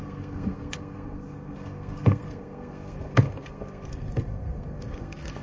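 A boat's engine idling steadily, with a few sharp knocks, the loudest two about two and three seconds in.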